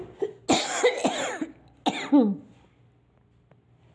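African grey parrot making a cough-like sound: a rough burst about a second long, then a shorter call that falls in pitch.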